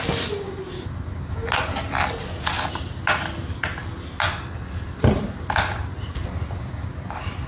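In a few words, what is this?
seasoning packet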